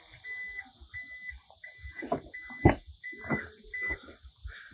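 Toyota Land Cruiser 300's power tailgate warning buzzer beeping at an even pace, about three short high beeps every two seconds, while the tailgate moves. The beeping stops about four seconds in, and a few knocks, the sharpest about three seconds in, fall between the beeps.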